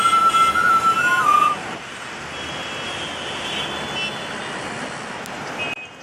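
Street traffic noise, with a thin high tone held for about a second and a half that then steps up and down in pitch over the first two seconds, then the traffic continues more steadily and quieter until it drops away sharply near the end.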